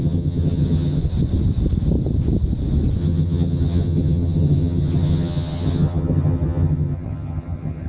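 Wind buffeting the microphone: a loud, crackling rumble that drops away suddenly about seven seconds in.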